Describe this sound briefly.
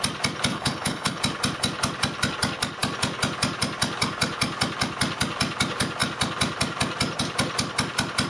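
1931 Conord F2 single-cylinder petrol stationary engine running just after a start.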